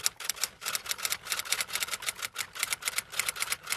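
Typewriter keys clacking in a fast, uneven run of several strikes a second.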